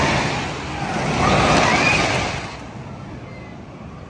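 Wooden roller coaster train running past on its track, a loud rumble with riders' shouts over it, dropping off sharply a little under three seconds in.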